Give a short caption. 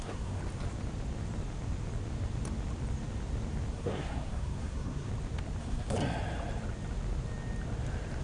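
A man grunting and sighing now and then as he fights a catfish on rod and reel.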